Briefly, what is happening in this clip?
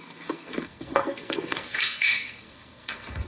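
Light metallic clicks, taps and scrapes of a sheet-metal CNC way cover being handled while a new rubber wiper is worked into its track.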